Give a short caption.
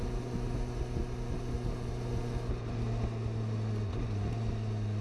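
Suzuki GSR750's inline-four engine running on the road.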